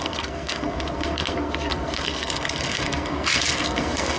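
Vacuum-sealed plastic meat bag being slit with a knife and peeled off a large steak, crinkling: a run of small crackles, with a louder rustle near the end.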